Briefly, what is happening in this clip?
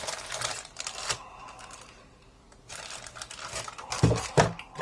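Paper towels rustling and crinkling as they are handled on a desk.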